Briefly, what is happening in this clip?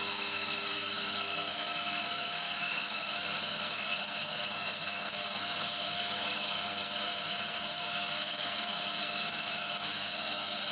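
Atlas Copco ZT 22 oil-free air compressor running steadily: an even machine hum with several steady whining tones over a hiss.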